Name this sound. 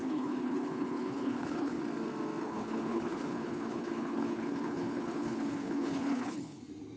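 motorcycle engine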